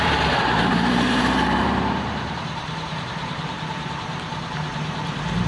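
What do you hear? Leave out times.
Classic cars passing one after another. First a Chevrolet Camaro SS's V8 gives a deep, strong rumble that rises in pitch as it pulls away.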